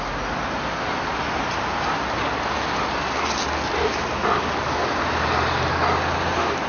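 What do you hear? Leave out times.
Steady road traffic noise.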